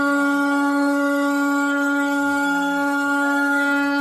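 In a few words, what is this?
train horn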